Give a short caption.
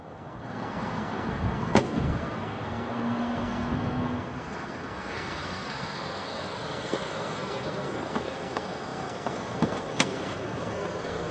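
Road traffic going by.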